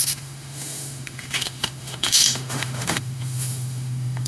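Steady low machine hum with light scraping and rubbing of a tool and aluminium chips on the machined aluminium cylinder head, and one sharp clack about two seconds in.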